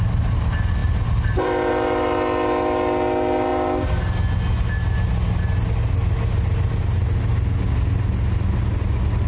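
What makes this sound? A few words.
train horn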